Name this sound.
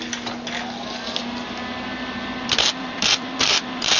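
welder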